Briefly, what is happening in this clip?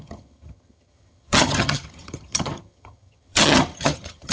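Full plastic water bottles being knocked over and falling onto a painted windowsill, in a series of about eight thudding, clattering bursts.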